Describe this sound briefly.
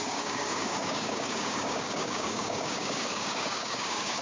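EMD WDG4 diesel locomotive sounding its sharp twin-tone horn in two short blasts as it approaches at speed.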